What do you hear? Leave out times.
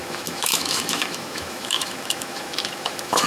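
Hands handling a wireless thermometer receiver's plastic case and working at it with a small screwdriver: scattered, irregular light clicks and taps of plastic.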